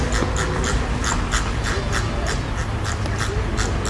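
A flock of Chilean flamingos calling: short honks following each other quickly, about five a second, over a low steady rumble.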